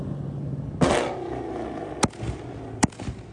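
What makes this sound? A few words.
car exhaust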